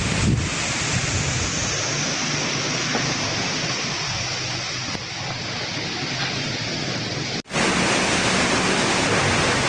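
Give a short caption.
Typhoon wind rushing through the trees as a steady, loud noise.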